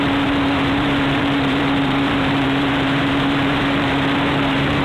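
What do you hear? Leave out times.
1400kv brushless outrunner motor and propeller of an RC plane running at steady throttle, heard loud and close through the plane's own on-board camera mic. It holds one steady pitch over a constant rushing noise from the airflow and vibration.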